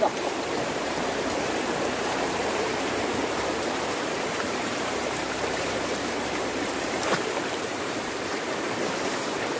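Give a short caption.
Steady rush of flowing stream water, with a few light knocks.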